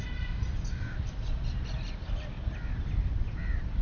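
Crows cawing: one strong call just after the start, then several shorter calls, over a steady low rumble.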